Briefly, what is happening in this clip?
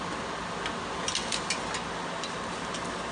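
Crumpled aluminium foil giving scattered light crackles as hands handle and press down a stuffed portobello mushroom resting on it, over a steady room hum.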